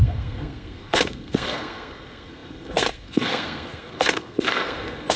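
A gun fired five times at feral hogs, the shots a second or two apart, each followed by a fading echo.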